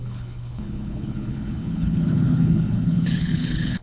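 A low, engine-like rumble that starts about a second in and swells louder over the next second or so. A brighter hiss joins it near the end, and it all cuts off abruptly.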